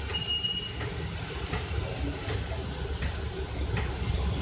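Shredded chicken and diced green capsicum frying in oil in an aluminium wok, a steady sizzle with a wooden spatula stirring through it. A sharp click near the end.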